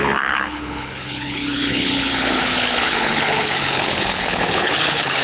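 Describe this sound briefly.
Align T-Rex 600E electric RC helicopter flying aerobatics: its motor and rotor whine slides up and down in pitch as it swoops and changes direction.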